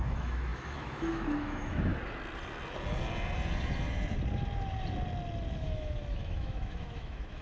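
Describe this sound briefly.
Riding a Talaria Sting R electric dirt bike: steady wind rush and road noise on the action camera's microphone.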